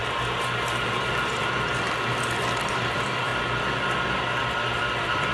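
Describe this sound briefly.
Electric stainless-steel meat grinder running steadily under load, grinding chicken and vegetables through its cutting plate, with a constant motor hum.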